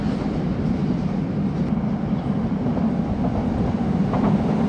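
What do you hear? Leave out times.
Nagoya subway Higashiyama Line electric train running on surface track, a steady loud rumble of wheels on rail with clickety-clack.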